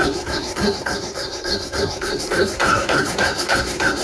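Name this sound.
hand file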